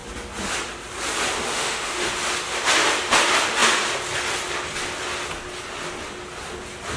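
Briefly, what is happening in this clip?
Dishes and metal cookware clattering and clinking as they are handled and tossed into a trash bag, in an irregular run of knocks and clanks, some ringing briefly.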